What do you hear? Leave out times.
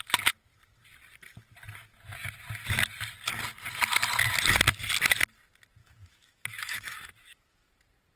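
Snowboarder crashing through brittle tree branches into snow.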